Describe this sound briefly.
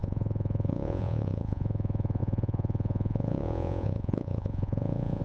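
Enduro dirt bike engine revving in repeated bursts, its pitch rising and falling over and over as the bike is worked up rough, rocky ground, with clattering from the bike over the rocks.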